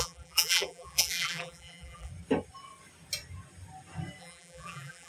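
Steel spatula scraping and clinking against a steel kadhai while stirring grated carrots frying in ghee: a few quick scrapes and clinks, one longer scrape about a second in, a last clink a little past three seconds, then it stops.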